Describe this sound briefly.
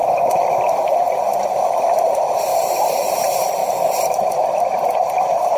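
Scuba regulator breathing heard underwater.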